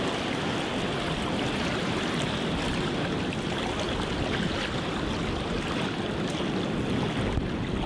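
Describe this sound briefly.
Steady rush of wind and water heard from aboard a boat under way, with a faint knock or two.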